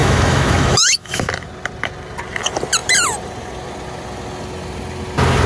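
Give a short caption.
Car tyre rolling slowly over toys on asphalt.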